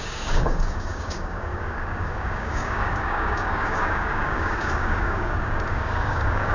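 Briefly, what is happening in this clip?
Steady background rumble and hiss of ambient noise.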